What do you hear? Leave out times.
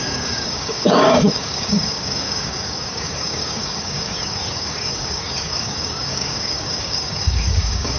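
Night insects, crickets, trilling in a steady high-pitched chorus with a fast pulse.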